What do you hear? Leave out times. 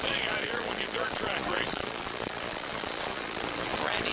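Dirt late model race cars running laps on a dirt oval, their V8 engines blending into one dense noise. The sound track drops out briefly several times.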